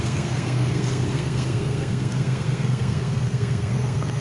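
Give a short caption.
Steady low rumble of road traffic and running engines, with a faint engine hum drifting in pitch.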